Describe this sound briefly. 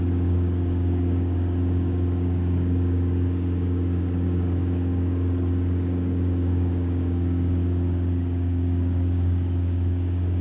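1966 Mooney M20E's four-cylinder Lycoming engine and propeller droning steadily in the cabin in flight, a low, even hum at constant power.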